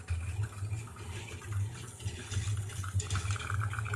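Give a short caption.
Plarail battery-powered toy train whirring and rattling around a loop of plastic track, with a steady low motor hum. The whirr grows louder and fainter several times as the train passes near and goes round the far side.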